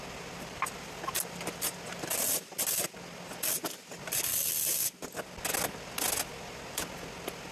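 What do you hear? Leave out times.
Scattered metal clanks and knocks.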